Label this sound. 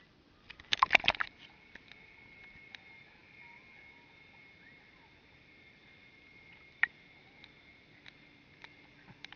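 water splash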